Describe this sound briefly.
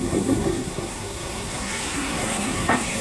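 Homemade flywheel-and-gearbox log splitter running unloaded: its motor and belt-driven flywheel keep up a steady hum.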